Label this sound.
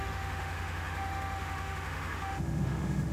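truck engine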